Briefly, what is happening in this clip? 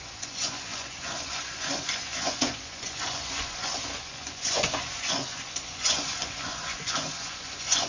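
Mutton, liver and tomato masala sizzling as it fries in a metal kadhai, stirred and scraped by a metal spatula in irregular strokes over a steady sizzle. The spices are being fried into the masala while the tomatoes fry down and release their water.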